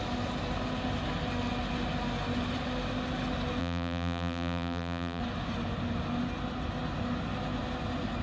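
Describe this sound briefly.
New Holland 2100 self-propelled forage harvester running steadily while chopping corn for silage: a constant machine hum with a higher tone above it, over an even rumbling noise.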